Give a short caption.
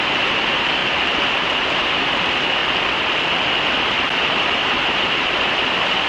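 River water rushing steadily, an even hiss with no splashes or other events standing out.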